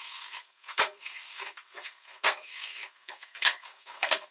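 Repeated short scraping and wiping strokes on a wooden hexagonal tube as wet glue squeeze-out is cleaned off with a putty knife and paper towel. A few light knocks come from the wood being handled on the table.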